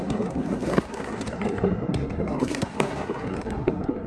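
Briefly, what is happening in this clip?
Many fireworks and firecrackers going off at once, near and far: a constant crackle of bangs with sharper cracks standing out every so often.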